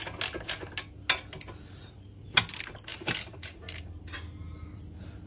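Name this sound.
ratchet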